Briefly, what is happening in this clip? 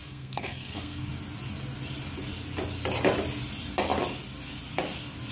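Metal ladle scraping and knocking against a metal kadhai as thick vermicelli is stirred and toasted in hot oil, with a faint sizzle underneath.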